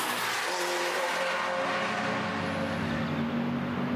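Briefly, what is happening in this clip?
Cars and motorcycles passing one after another at speed, their engines stepping in pitch through gear changes and dropping in pitch as each one goes by.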